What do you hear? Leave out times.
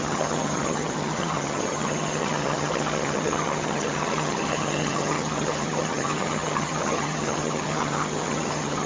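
Shallow river running over stones: a steady rush of flowing water.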